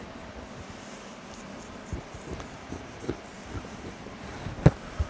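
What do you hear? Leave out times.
Dry-erase marker drawing on a whiteboard: faint strokes.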